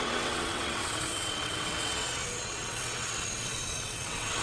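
Table saw running and ripping a wooden board lengthwise, the blade cutting steadily through the wood as the board is fed along the fence.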